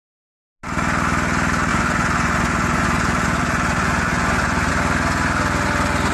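Petrol engine of a STIHL MH 700 power tiller running steadily, cutting in abruptly about half a second in after silence.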